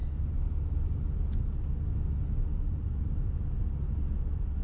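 Steady low rumble of a moving car, engine and road noise.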